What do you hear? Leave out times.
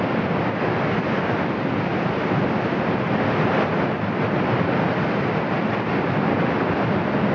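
Cumbre Vieja volcano erupting, its vent sending up a dark ash column with a continuous, even roar that does not rise or fall.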